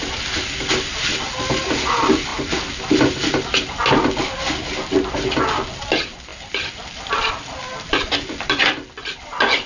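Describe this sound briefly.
Fried rice sizzling in a large aluminium wok while a metal spatula stirs it, scraping and tapping against the pan many times over a steady frying hiss.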